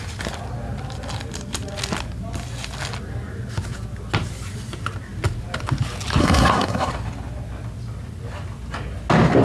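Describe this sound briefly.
Trading card packaging being opened and handled.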